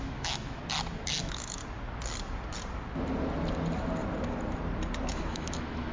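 Ratchet wrench with a 10 mm socket clicking in short strokes about half a second apart while bolts on a rotary vane pump's end plate are run in. From about three seconds in, the clicks give way to a softer, steadier mechanical rattle.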